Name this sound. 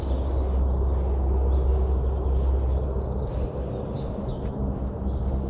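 birds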